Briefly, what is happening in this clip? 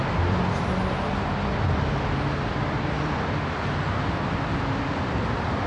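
Road traffic on a multi-lane city road, a steady rush of noise with the hum of passing car engines.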